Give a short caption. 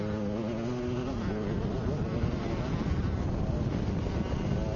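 Dirt bike engine running close by over heavy wind and ground rumble.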